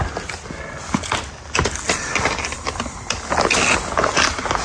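A hiker's footsteps on dry leaf litter, roots and rock, making irregular crunches and sharp clicks, the loudest click about a second in.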